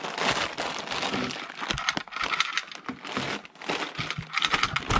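Clear plastic bag crinkling and crackling in irregular bursts as it is handled and pulled off a projector lamp.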